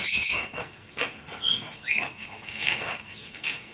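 A few faint, high-pitched bird chirps, one of them a short falling note about one and a half seconds in, over scattered soft clicks.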